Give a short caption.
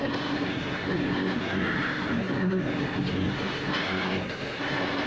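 Amtrak Superliner bilevel passenger cars rolling past at steady speed: a continuous rumble of wheels on rail, with clicks over the rail joints and brief higher-pitched squeals coming and going.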